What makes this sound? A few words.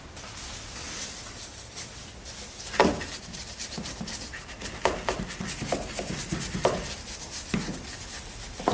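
brush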